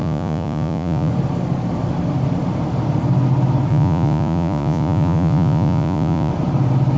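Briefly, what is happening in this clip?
Car driving at highway speed, heard from inside the cabin.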